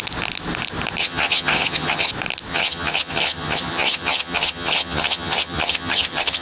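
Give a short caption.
Rapid, continuous finger tapping on a smartphone and its case, held right up against the ear of a binaural microphone.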